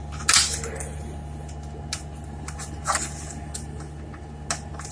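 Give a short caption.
Telephone cord plugs being handled and clicked into the extension ports of a CCL 108S EPABX, heard as scattered small clicks and cable rustle over a faint low hum.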